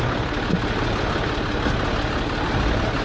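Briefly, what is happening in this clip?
Toyota Land Cruiser HJ60's diesel engine running steadily while it drives its PTO winch.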